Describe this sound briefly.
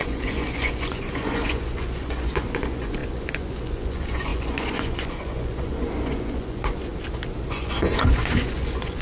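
Light clicks, taps and scrapes of small wooden model-kit pieces being handled and pressed into place.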